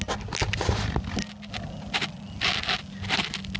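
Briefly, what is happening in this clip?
Irregular clicks, knocks and scrapes from handling the camera and light against the exhaust parts under the vehicle.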